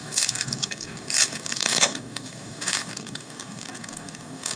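Hockey-card pack wrapper being torn open and crinkled by hand: a few short rustling bursts, the loudest a pair of sharp crackles about two seconds in.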